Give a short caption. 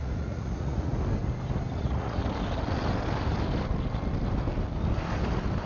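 Wind rushing over the microphone of a rider on a moving Harley-Davidson LiveWire electric motorcycle, with low road rumble. It is a steady, noisy rush with no engine note.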